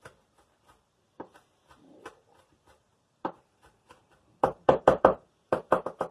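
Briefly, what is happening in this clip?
Chef's knife chopping minced garlic on a wooden cutting board.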